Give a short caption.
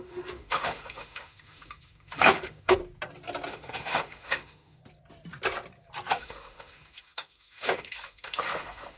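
Hands scooping and splashing muddy groundwater at the bottom of a hand-dug well that has just struck water, in irregular splashes and sloshes.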